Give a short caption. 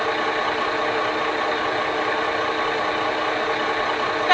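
Class 21 diesel locomotive sound file from a DCC sound decoder, played through the model's speaker: the engine idles steadily.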